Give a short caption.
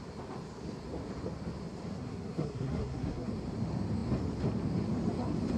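Narrow-gauge steam train moving, a dense rushing train-and-steam noise that builds gradually louder.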